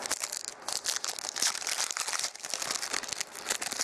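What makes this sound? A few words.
pack wrapper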